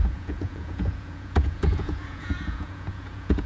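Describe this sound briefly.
Computer keyboard typing: irregular keystrokes, each a sharp click with a dull thump, over a low steady hum.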